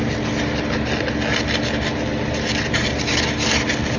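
Soft rubbing and rustling of fingers sliding and pressing a paper tag against lace, with a few slightly stronger strokes, over a faint steady low hum.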